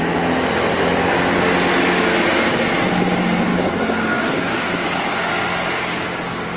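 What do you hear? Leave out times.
Class 165 diesel multiple unit passing close by: a steady drone from its underfloor diesel engines under the rush of wheels on rail.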